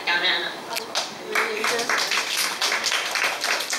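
Scattered hand clapping from a small audience, irregular and starting about a second in, with people talking over it.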